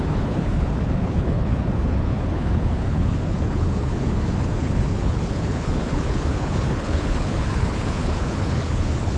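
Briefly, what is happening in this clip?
Steady rushing of a waterfall and fast water over rock, a dense unbroken roar with no pauses.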